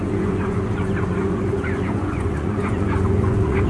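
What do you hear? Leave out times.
A crowded flock of broiler chickens in a shed, many birds giving short overlapping peeps and chirps, over a low steady drone.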